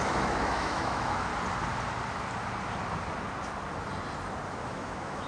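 Distant, steady drone of a Cessna 310R's twin six-cylinder piston engines and propellers as it passes high overhead.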